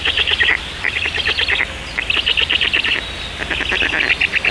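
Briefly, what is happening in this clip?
Black stork chicks calling in the nest.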